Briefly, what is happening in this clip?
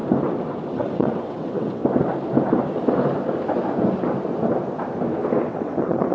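Many fireworks going off across a city at once: a continuous overlapping crackle and popping of distant shells.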